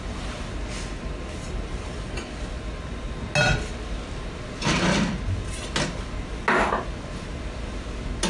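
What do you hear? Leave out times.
Glass crucibles and glassware clinking and knocking as they are handled at a desiccator and analytical balance: a few sharp clinks.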